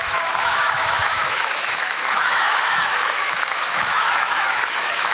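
Large studio audience applauding steadily, with cheering voices mixed in.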